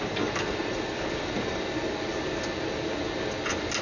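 Small clicks and taps of a 3D-printed plastic foot being fitted onto a 3D printer's metal frame corner, with one sharper click near the end, over a steady background hum.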